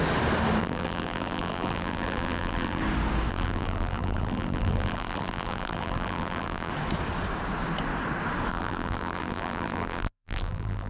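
Road noise from an SUV's engine and tyres as it pulls out across the street and drives off, the rumble fading gradually. The sound drops out completely for a moment near the end.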